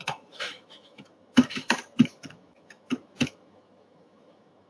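Keys typed on a computer keyboard: about a dozen uneven keystrokes that stop about three and a half seconds in, as a git commit command is entered at the command prompt.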